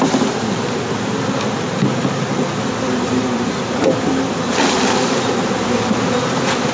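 Many honey bees buzzing in the air around an open hive, a steady hum, with a few short sharp knocks spread through it.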